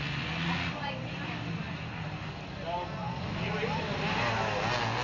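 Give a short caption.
A pack of dirt bikes racing on a dirt track, their engines revving up and easing off again and again as riders go through the turns. The sound swells as bikes pass close by and sinks as they move away around the track.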